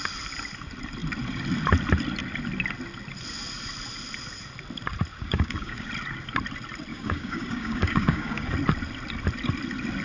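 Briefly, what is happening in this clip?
Underwater sound picked up through a GoPro's waterproof housing while diving.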